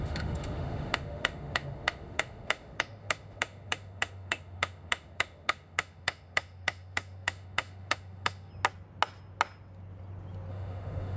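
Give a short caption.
Hammering on a wooden build.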